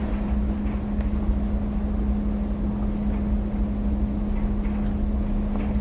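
Classroom background noise: a steady low rumble with a constant hum, unchanging throughout.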